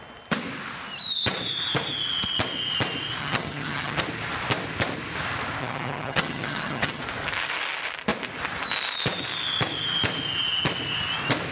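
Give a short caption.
Aerial fireworks display.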